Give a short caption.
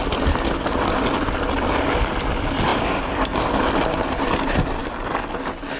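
Mountain bike rolling over a gravel desert trail: tyres crunching on loose stones and the bike rattling over bumps, with many small knocks.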